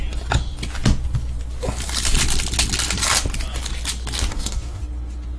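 Paper wrapper of a trading-card pack being torn open and crumpled by hand, with cards handled, in an uneven run of crinkles and crackles that thins out near the end.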